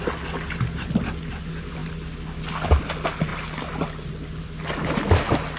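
Boston terrier whimpering, with water splashing as it jumps into a pool and paddles after a ball.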